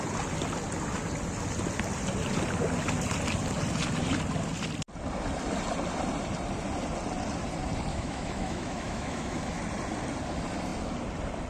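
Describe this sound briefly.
Steady wash of rushing floodwater, with some wind noise.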